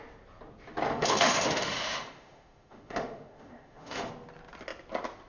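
Token vending machine being worked: a click as the token goes into the slot, then a rattling metal slide about half a second in lasting about a second, followed by a few lighter clicks as the pull-out drawer is handled.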